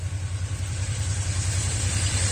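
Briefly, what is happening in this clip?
Sri Lanka Railways Class M2 diesel-electric locomotive and its express train passing: a steady low diesel drone that grows louder as it approaches.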